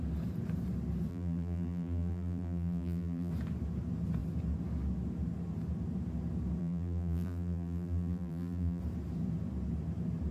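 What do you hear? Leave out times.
Steady low background rumble, with a few faint clicks as a small cardboard product box is handled.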